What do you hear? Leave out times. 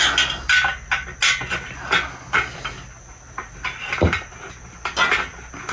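Irregular small metal clicks and scrapes of an Allen key working a bolt into a steel bed-frame leg, with light knocks from handling the metal parts and two duller thumps.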